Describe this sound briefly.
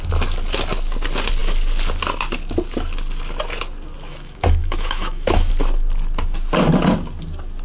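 Sealed trading-card boxes being torn open by hand: cardboard and wrapper tearing and crinkling, with scattered knocks as boxes and packs are handled on the table.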